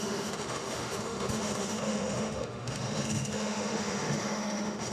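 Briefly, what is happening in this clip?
Vertical bandsaw running, its blade cutting through aluminum plate: a steady motor hum under the high hiss of the cut, which eases off briefly a few times as the piece is fed.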